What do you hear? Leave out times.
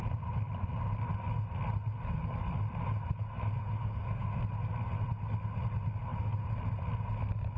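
Steady wind rush and road noise on a bike-mounted camera while riding at about 20 mph.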